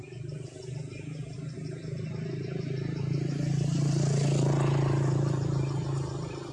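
A motor vehicle's engine passing by: a steady low hum that grows louder to a peak about three and a half to five and a half seconds in, then fades.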